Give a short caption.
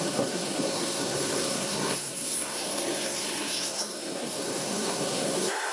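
Table saw running, its low-set blade cutting grooves into the edges of a pale laminated wood frame: a steady motor and blade whine over the hiss of the cut.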